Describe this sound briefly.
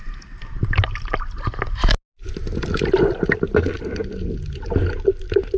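Muffled underwater sound picked up by a camera in a waterproof housing.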